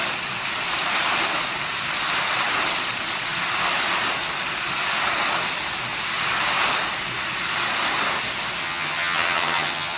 Soundscapes > Nature
6. LOL! Bird Flaps, Shakes & Jumps in Water Before Flying Off
This is a sound extracted from my original video that captures the raw beauty and authenticity of a bird enjoying its environment and putting on a show! In this 3-minute funny nature clip, a bird perches on a lamp stand inside a fountain, surrounded by flowing water, and gives us comedy gold. The video is titled: LOL! It's a classic example of an ASMR or ambient soundscape, characterized by its layering of sounds to create a feeling of being present in the location. Here is a breakdown of the specific sounds you can hear: a. Water: This is the dominant and most constant sound. It features the gentle, white-noise-like splash and babble of a fountain and the soft lapping of water against the concrete edges of the pond. b. Ducks/Birds: The most active animal presence. You can clearly hear their distinctive quacks. c. People: The sound of human activity is present but comfortably distant. d. Urban Rumble: There is a constant, low-frequency rumble of distant city traffic.
AnimalHumor, BirdBath, BirdComedy, BirdLOL, BirdLovers, BirdMoment, BirdOnLamp, BirdRoutine, BirdsInFountain, ComedyAnimals, CuteBird, fountain, fountainsplash, FunnyAnimalClips, FunnyBird, FunnyBirdVideo, hospital, outdoors, recationvideo, water, wildlife, WildlifeComedy